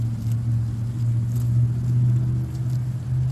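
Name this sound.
motor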